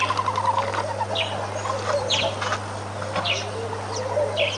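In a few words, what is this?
elephant drinking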